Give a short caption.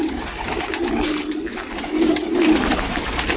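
A loft full of domestic pigeons cooing at once, many low coos overlapping without a break.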